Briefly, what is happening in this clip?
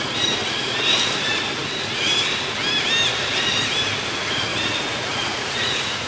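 Macaques squealing and screeching.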